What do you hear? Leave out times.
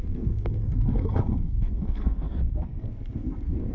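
Water sloshing and splashing against a camera held at the surface.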